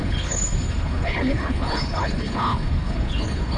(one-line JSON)
{"title": "德安公園, Taipei City - in the Park", "date": "2015-06-25 16:42:00", "description": "Children's play area, Birds sound, traffic sound, Swing, .", "latitude": "25.03", "longitude": "121.55", "altitude": "24", "timezone": "Asia/Taipei"}